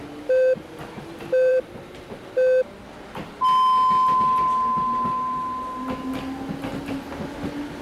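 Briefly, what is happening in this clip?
Japanese time signal (jihō) playing over a passing train.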